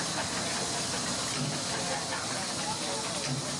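Steady hiss of steam from a riveted stationary steam boiler and engine.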